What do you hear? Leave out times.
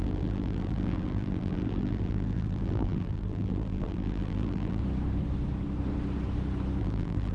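25 hp Mercury four-stroke outboard motor running steadily under way, with water rushing past the hull and wind buffeting the microphone.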